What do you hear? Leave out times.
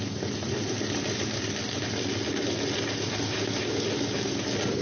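Omega Roma Colosseo shaving brush swirled and scrubbed on a tub of Goodfellas Solo shaving soap: a faint, scratchy hiss of bristles loading soap and building lather.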